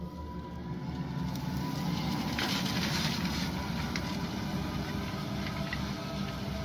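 New Holland T7.235 tractor's six-cylinder diesel running under heavy load as it pulls a five-furrow Lemken reversible plough through hard ground. The sound swells as the tractor passes closest, about two to three seconds in, then eases as it pulls away.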